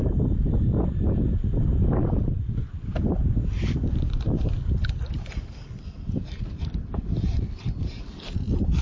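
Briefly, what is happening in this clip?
Wind buffeting the microphone on an open boat, a loud uneven rumble, with water slapping against the drifting boat's hull in irregular surges.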